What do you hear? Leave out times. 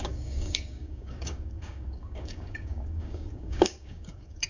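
Eating by hand from plates and bowls: fingers working rice and curry.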